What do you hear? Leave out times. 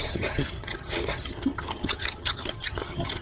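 Close-miked sounds of a person eating chicken curry and rice by hand: wet chewing, lip smacks and many sharp mouth clicks, with biting into chicken on the bone and the squish of curry-soaked rice worked between the fingers.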